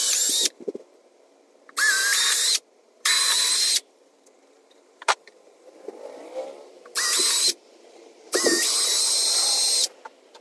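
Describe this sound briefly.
Milwaukee Fuel brushless cordless drill run in many short bursts, its motor whine starting and stopping sharply, as holes are drilled through a PVC towfish body for the transducer mount.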